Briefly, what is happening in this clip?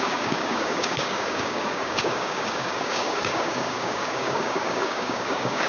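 Shallow stream water with hands splashing and scooping through water and mud, and a few sharp knocks.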